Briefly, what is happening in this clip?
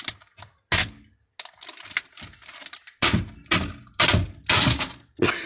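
Plastic cracking and snapping in a rapid, irregular series as an old Logitech PS2 keyboard is ripped apart by hand, its plastic rivets breaking away from the key plate.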